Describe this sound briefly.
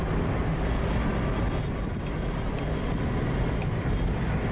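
Engine and road noise inside a moving car, steady throughout.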